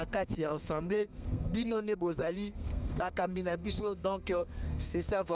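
A person talking, with the steady low hum of a moving car's engine and road noise heard from inside the cabin; the hum grows stronger about halfway in.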